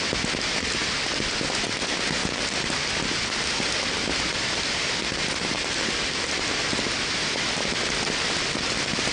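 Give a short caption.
Heavy rain falling steadily, with many separate drops striking close to the microphone.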